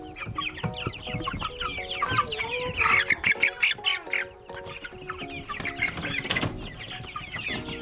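A brooder of young chicks, Cornish cross broilers among them, peeping constantly, with many short falling chirps overlapping.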